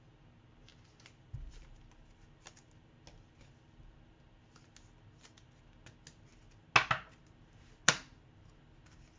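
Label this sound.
foil wrapper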